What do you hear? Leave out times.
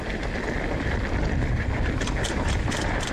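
Mountain bike descending a rough dirt trail: a steady rumble of tyres and wind on the microphone, with repeated sharp knocks and clatter as the bike hits bumps and drops.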